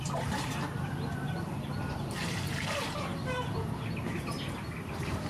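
Water splashing as a metal bowl is dipped into a large clay water jar and lifted out full, with a short splash about halfway through. Birds chirp around it.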